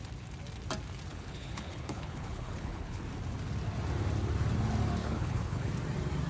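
Oil sizzling steadily under stuffed buns pan-frying in a large shallow pan, with a few sharp clicks. A low rumble grows louder about four seconds in.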